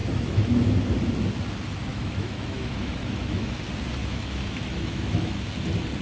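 Heavy rain pouring steadily, with a constant low rumble underneath.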